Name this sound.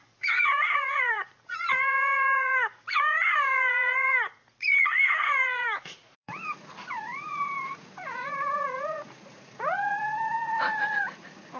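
puppy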